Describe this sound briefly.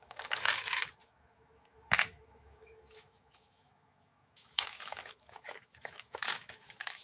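Tearing and crinkling as a plastic supplement bottle is opened by hand: the shrink band is ripped off and the paper inner seal under the cap is punctured with scissors and torn away, in many short irregular bursts with the rustle of a plastic glove.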